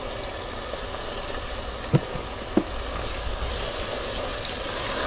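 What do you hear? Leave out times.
Chopped onions and berbere frying in oil in a pot, sizzling steadily as a wooden spoon stirs them, with occasional knocks of the spoon against the pot.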